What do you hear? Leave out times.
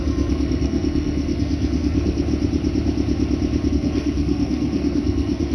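A stationary Meitetsu electric train running its onboard equipment, a steady rapid mechanical chugging.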